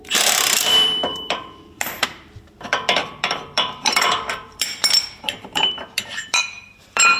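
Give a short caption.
Cordless impact wrench hammering on the forcing screw of a ball joint press, pressing a new upper ball joint into the steering knuckle.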